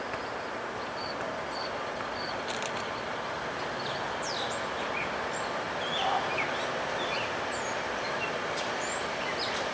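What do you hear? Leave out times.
Birds chirping and calling over a steady outdoor hum.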